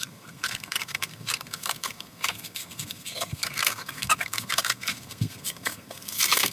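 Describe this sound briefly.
A cloth rag rubbing and scrubbing the dirty plastic housing of a Stihl MS170C chainsaw, with scattered clicks and knocks as the saw is handled.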